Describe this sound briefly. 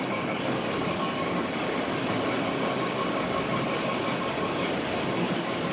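Steady background noise with a faint hiss: room tone, with no distinct events.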